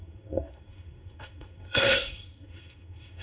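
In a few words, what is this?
spoon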